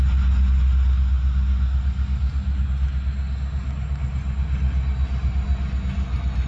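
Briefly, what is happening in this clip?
EMD SD70M diesel-electric locomotive's two-stroke V16 engine running under power as it pulls empty covered hopper cars along at low speed: a deep, steady rumble with a thin high whine that slowly falls in pitch.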